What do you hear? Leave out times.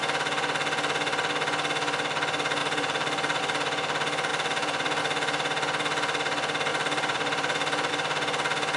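8mm film projector running steadily, its motor and film transport making a constant mechanical hum with several steady tones. It is the only sound, picked up while the silent film is projected.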